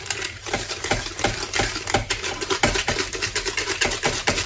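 Wire whisk beating a flan custard mixture in a bowl: quick, uneven clicking and scraping of the wires against the bowl, several strokes a second.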